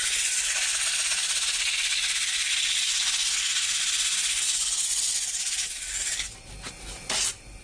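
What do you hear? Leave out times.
Woodturning gouge cutting into a spinning wooden bowl blank on a lathe.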